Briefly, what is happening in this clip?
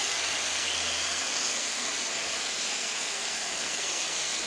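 Steady rain.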